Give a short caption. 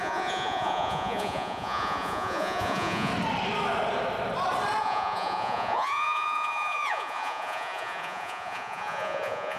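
Basketball gym during a game: the ball bouncing on the hardwood floor while players and spectators call out.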